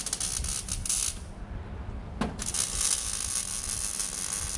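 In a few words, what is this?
hand tool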